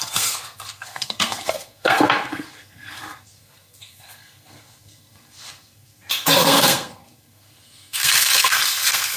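Kitchen handling sounds: cookware and cutlery clattering on a countertop in a few separate knocks, then baking paper rustling near the end.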